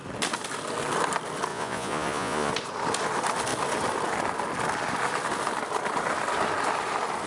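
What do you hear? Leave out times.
Skateboard wheels rolling on concrete, with several sharp clacks of the board popping and landing.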